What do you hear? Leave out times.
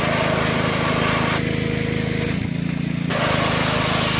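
Small gas-engine pressure washer running steadily, with the hiss of its high-pressure water spray.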